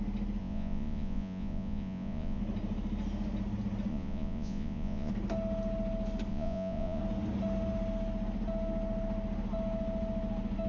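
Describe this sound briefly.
Peterbilt 389 semi-truck's engine and road noise droning steadily inside the cab.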